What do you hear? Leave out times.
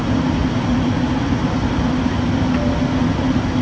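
Steady cabin noise inside an Airbus A380-800 on its descent: engine drone and rushing airflow, with a steady low hum.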